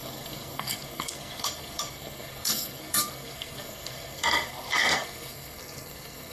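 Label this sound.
frying pan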